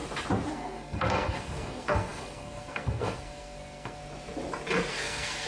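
Kitchen handling sounds: a series of sharp knocks and bumps of things being moved and set down around a kitchen counter and cupboards. Near the end comes a soft steady hiss.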